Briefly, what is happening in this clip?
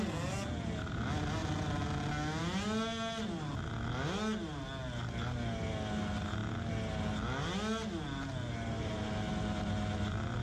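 Motorcycle engine revving up and dropping back several times while riding.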